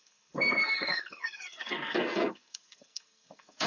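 Refrigerator door opening with a brief squeak and then bumping shut about two seconds in, followed by a few light clicks and a sharp knock near the end.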